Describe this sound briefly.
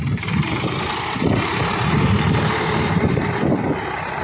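Sonalika 42 DI tractor's diesel engine running under uneven load as it drives through a flooded paddy with its rotavator.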